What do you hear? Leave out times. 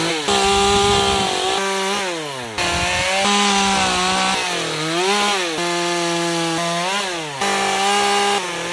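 Stihl chainsaw running and cutting into a log.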